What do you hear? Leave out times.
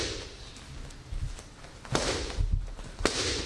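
Boxing-gloved strikes landing on focus mitts held by a trainer during mitt work: three sharp smacks, with a short room echo after each.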